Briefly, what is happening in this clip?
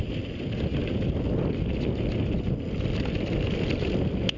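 Specialized Demo 8 downhill mountain bike ripping down a dirt-and-gravel trail, heard through a handlebar-mounted GoPro: steady wind buffeting on the microphone mixed with tyre noise on loose gravel and the bike rattling over the bumps, with a few sharp clicks.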